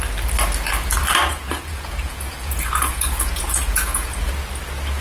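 Close-miked wet eating sounds: sticky chewing and mouth clicks on saucy boneless chicken feet, with chopsticks squelching through the thick spicy sauce in the dish. A run of short wet clicks, the loudest about one and a half seconds in.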